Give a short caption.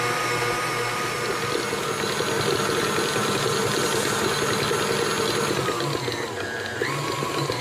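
Tilt-head stand mixer with a flat beater mixing a sticky honey gingerbread dough.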